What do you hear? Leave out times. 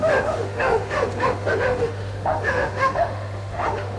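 Several dogs barking, a steady run of short overlapping barks and yips that never lets up; in the play they are set off by someone coming through the gate.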